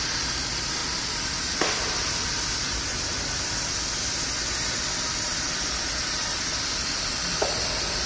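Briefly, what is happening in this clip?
Motor-driven paddle wheels of a small robot boat churning pool water: a steady splashing hiss over a low hum, with a few faint clicks.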